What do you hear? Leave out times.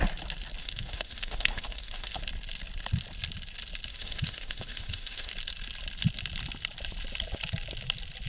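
Underwater ambience picked up by a camera below the surface: muffled water movement with a steady hiss and many scattered short clicks and crackles.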